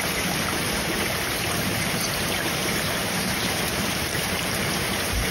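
Steady rain falling on a wet street, an even hiss with a few faint drip ticks. A brief low thump about five seconds in.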